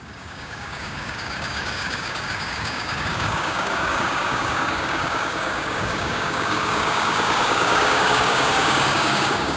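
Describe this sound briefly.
Diesel bus engines and road traffic.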